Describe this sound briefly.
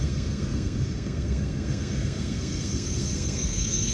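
Freight train cars rolling past close by, a steady rumble of steel wheels on the rails, heard from inside a car's cabin through the windshield.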